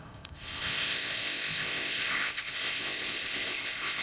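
Gas welding torch burning with a steady hiss, used to melt and re-flow an old weld on a rusted catalytic converter. A sharp click comes about half a second in, just before the hiss starts.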